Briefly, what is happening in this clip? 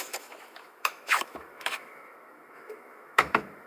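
Light plastic clicks and knocks from handling the washing machine's lid and detergent cap.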